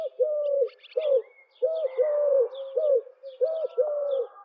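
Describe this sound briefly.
Several different animal calls cut back to back.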